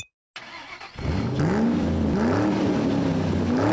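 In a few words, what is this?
car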